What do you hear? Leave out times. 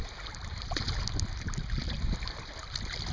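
Wind buffeting the microphone in a low, uneven rumble over water slapping and splashing against a kayak hull moving through choppy water.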